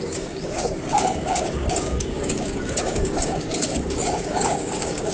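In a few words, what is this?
skipping rope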